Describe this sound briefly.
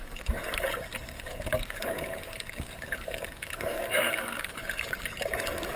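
Muffled underwater water noise picked up by a snorkeler's camera: irregular swishes and gurgles as it moves through the water.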